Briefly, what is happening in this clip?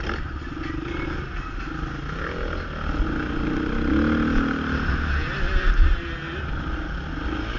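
Off-road motorcycle engine heard from an onboard camera, its revs rising and falling continually with the throttle over a rough dirt track, with heavy low rumble and rattling from the bumps.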